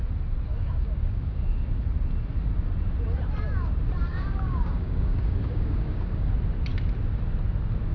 In college, Children are learning to climb a tree
Zhongzheng District, Taipei City, Taiwan, 4 March, ~15:00